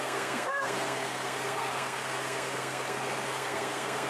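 A brief high-pitched vocal cry about three-quarters of a second in, over a steady low hum.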